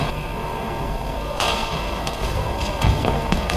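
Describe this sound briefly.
Badminton play.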